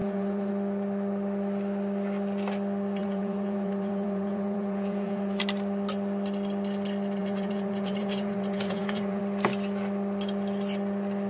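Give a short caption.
Scattered light metallic clicks and clinks of valve springs and a valve spring compressor being handled on a motorcycle cylinder head while the valves are assembled, over a steady low electrical hum.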